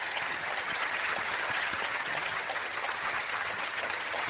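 A large audience applauding, many hands clapping together at a steady level.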